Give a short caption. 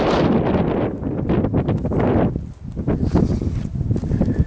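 Wind buffeting the microphone with irregular crunching steps on gravel.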